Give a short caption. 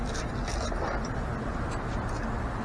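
Light scattered clicks and knocks of a plastic walkie-talkie charging base being handled.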